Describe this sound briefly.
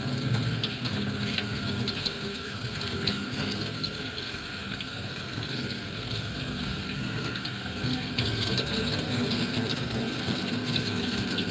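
Kitchen tap running faintly into a stainless steel sink.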